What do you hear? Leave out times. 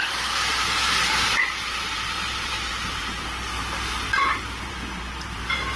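Meat stock and cooked mutton poured from a pressure cooker into hot masala in a frying pan, sizzling.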